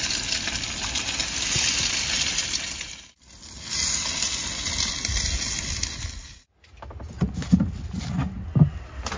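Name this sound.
frying eggs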